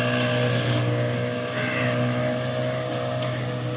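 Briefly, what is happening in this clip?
An engine running steadily at an even pitch, a constant motor hum.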